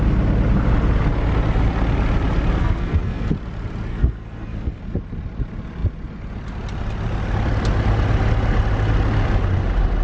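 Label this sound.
airplane engine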